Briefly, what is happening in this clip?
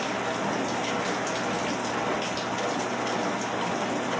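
Steady rain falling, a constant even hiss with no let-up.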